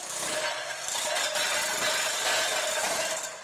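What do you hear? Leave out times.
Electric demolition hammer mounted on a wheeled jackhammer trolley running, its chisel scraping and lifting floor tiles off concrete.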